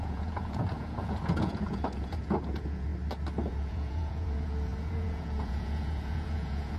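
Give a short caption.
Tata Hitachi crawler excavator's diesel engine running steadily under load while it digs and swings rock.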